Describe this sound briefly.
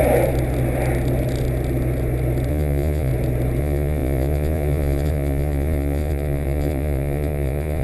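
A car driving along steadily, its engine and road noise making a constant low drone.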